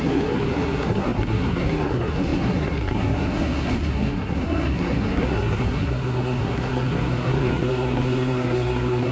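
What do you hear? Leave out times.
Kymco MXU 250 quad's single-cylinder four-stroke engine running under throttle on a dirt track.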